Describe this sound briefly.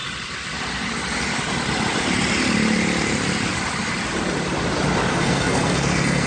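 Heavy diesel truck engine growing louder as the truck approaches and passes close by, over steady road traffic noise.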